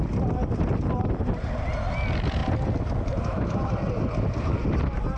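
Wind buffeting a helmet-mounted camera's microphone as a BMX rider races down a dirt track, a loud, steady rushing. A distant announcer's voice is faintly heard through it.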